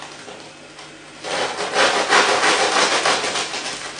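A knife sawing through a crisp, crusty baguette on a wooden cutting board. The crust crackles and rasps under the blade, starting about a second in.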